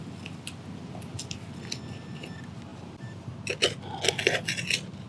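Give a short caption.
Hand digging tool cutting and scraping into dry, root-bound soil and dry leaves.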